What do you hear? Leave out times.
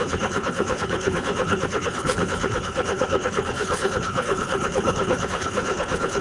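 A vehicle engine being cranked on its starter during a cold start, turning over without settling into a run.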